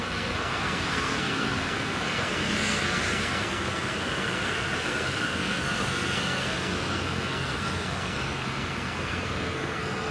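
Steady, distant engine drone with a low hum and a constant hiss, unchanging throughout, with a brief faint high chirp near the end.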